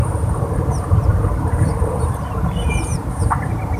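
Outdoor lakeside ambience: small birds give short downward chirps several times, over a steady high insect buzz that comes and goes and a low rumble.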